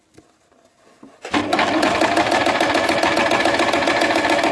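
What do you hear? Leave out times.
Electric sewing machine stitching fabric.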